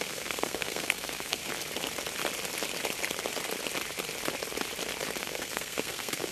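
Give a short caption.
Steady rain falling, with many separate drops striking a surface throughout.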